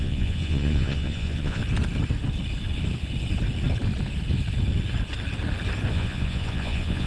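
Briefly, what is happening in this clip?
Mountain bike riding down a rough mountain trail: a loud, continuous low rumble of wind on the microphone and tyres over rocks, with constant jolts and rattles, and a steady high-pitched hum over the top.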